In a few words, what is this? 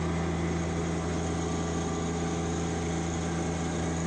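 tractor engine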